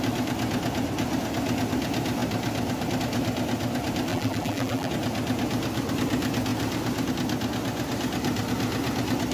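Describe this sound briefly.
A 15 kg top-loading washing machine spinning its tub at high speed, a steady motor hum under a fast, continuous rattling and knocking as the out-of-balance tub shakes in its frame.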